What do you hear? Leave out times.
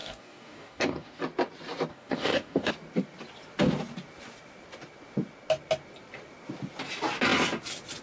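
Clinks and knocks of small metal plane parts being handled on a tray.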